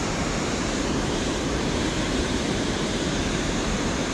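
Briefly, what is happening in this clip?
Steady rushing of river water pouring over a dam spillway, an even, unbroken wash of falling water.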